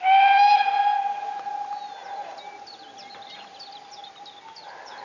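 Steam locomotive whistle giving one long blast from down the line. It is loudest as it opens and fades gradually over about four seconds, with birds chirping.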